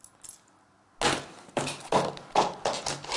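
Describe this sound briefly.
Hands handling shrink-wrapped trading-card hobby boxes, with sharp clicks and crinkles of plastic film and cardboard.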